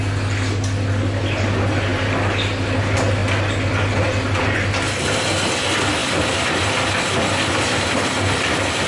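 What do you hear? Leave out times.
Arçelik front-loading washing machine in its intermediate rinse: the drum tumbles wet laundry, with water sloshing and clothes clattering over a steady hum.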